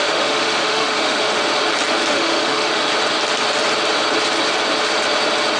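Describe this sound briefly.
Logan metal lathe running steadily while turning a 2-inch aluminum rod, a continuous machine sound with several steady tones, and a few faint ticks early on.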